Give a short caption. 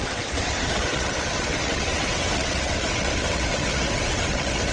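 Freightliner Sprinter van's diesel engine idling steadily.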